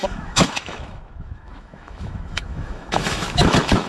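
Shotgun blasts at ducks: a single shot well under half a second in, then a fast volley of several shots near the end, coming close enough together to nearly overlap.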